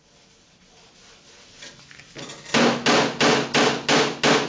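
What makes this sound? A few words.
body hammer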